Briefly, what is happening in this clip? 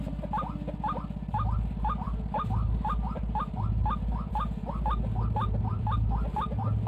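White-breasted waterhen calling.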